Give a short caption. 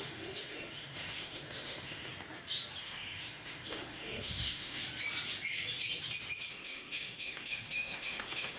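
Domestic pigeons cooing softly.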